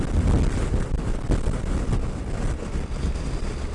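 Wind buffeting a helmet-mounted camera's microphone on a motorcycle at highway speed, a loud, steady rumble, with the bike's running and road noise under it.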